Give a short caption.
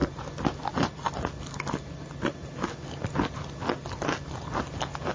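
Close-miked chewing and biting of a wet chalky paste: dense sharp clicks, crunches and smacks from the mouth and lips. A low steady hum runs underneath.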